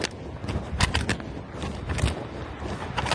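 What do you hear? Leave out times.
Handling noise from a covered or pocketed recording device: continuous rustling.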